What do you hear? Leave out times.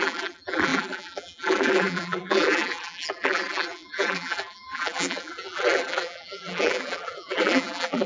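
Close-miked chewing of hard, ash-coated wood charcoal.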